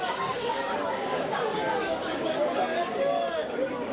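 Crowd of spectators chattering and calling out, many voices overlapping in a steady babble.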